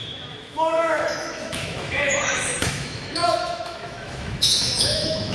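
Volleyball rally in a gymnasium: players shouting calls to each other, with two sharp hits of the ball on hands or arms near the middle.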